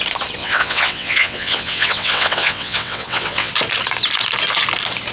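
Raccoons crunching dry food and pawing it out of stainless steel bowls, heard as a dense, irregular run of crisp crunches and clicks.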